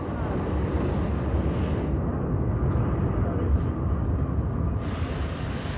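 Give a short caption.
Paris Métro train running, a steady rumble of wheels and motors.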